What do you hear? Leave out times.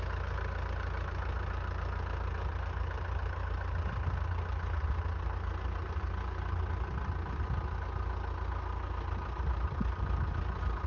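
HMT 5911 tractor's diesel engine running steadily as it pulls a weighted implement through tilled soil.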